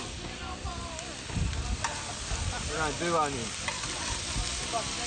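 Bacon sizzling steadily in hot frying pans on portable gas camp stoves, with a few sharp clicks and scrapes of a metal spatula turning the rashers.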